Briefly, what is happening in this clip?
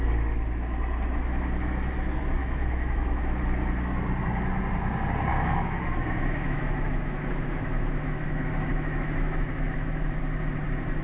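Massey Ferguson 6499 tractor's six-cylinder diesel engine running under way, heard from inside the cab.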